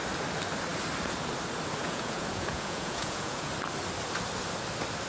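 Steady rushing outdoor noise of the bush, with a few light clicks and scuffs of footsteps on sandstone rock; the sharpest click comes about four seconds in.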